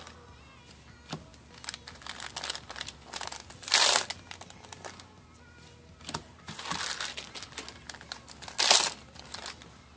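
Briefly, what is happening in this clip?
Foil trading-card booster packs crinkling and being torn open by hand, in irregular rustles with four louder bursts spread through.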